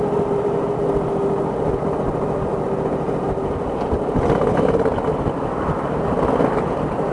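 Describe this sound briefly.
Cruiser motorcycle engine running steadily while riding at road speed, over a constant rush of wind and road noise.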